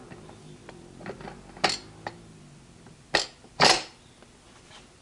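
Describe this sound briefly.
Irregular metal clinks and clicks of a DRO display's steel mounting arm and its bolts and washers being fitted and tightened, a few sharper knocks and a quick run of clicks with quiet gaps between.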